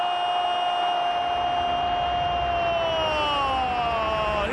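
A Spanish-language TV football commentator's drawn-out shout at a goal, held on one note for about three seconds and then falling in pitch, over a stadium crowd cheering.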